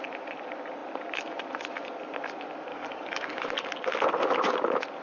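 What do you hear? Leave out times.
Gray squirrel feeding on bird seed at a feeder.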